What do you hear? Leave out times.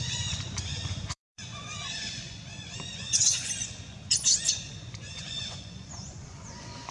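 Many short, high-pitched animal chirps and squeals, some rising and falling in pitch, over a steady low hum, with two brief dropouts of all sound.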